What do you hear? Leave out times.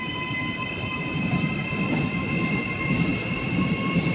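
Auckland Transport AM class three-car electric multiple unit pulling out of the station: a high steady whine over the rumble of wheels on rails, growing louder as the train accelerates past.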